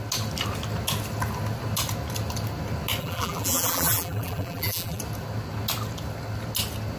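Close-up chewing of chitterlings: sharp wet mouth smacks and clicks, irregular, about one a second, with a short breathy hiss about four seconds in.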